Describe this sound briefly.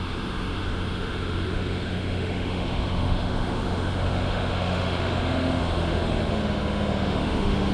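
Quicksilver MX ultralight floatplane's two-stroke engine and propeller running as it skims along the pond surface.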